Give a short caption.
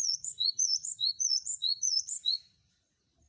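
Male cinereous tit (gelatik batu) singing.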